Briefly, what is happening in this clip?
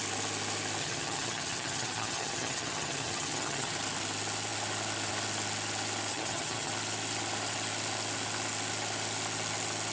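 Rolls-Royce Merlin 27-litre V12 aero engine running steadily.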